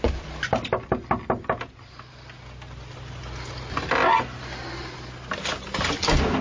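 A quick run of knocks and footfalls on wooden boards, then a cabin door scraping open about three and a half seconds in. Two or three heavier thuds of the door and steps come near the end.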